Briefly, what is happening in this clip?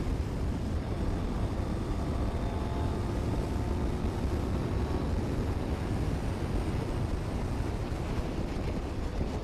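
Wind rushing over the rider's microphone with a motorcycle running at highway speed underneath, a steady rush.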